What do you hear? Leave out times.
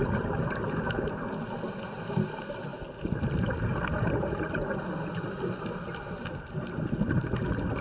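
Scuba diver breathing through a regulator, heard underwater.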